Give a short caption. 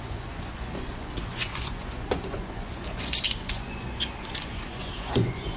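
Brittle lychee shell crackling and clicking as a baby monkey bites and peels it, in scattered bunches of short sharp cracks over a low steady hum.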